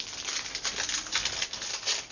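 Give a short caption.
Clear plastic zip-lock bag crinkling in irregular bursts as it is handled and opened by hand.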